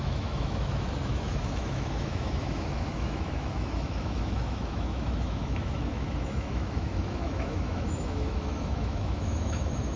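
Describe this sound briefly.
Road traffic in a slow queue of cars, vans and a double-decker bus.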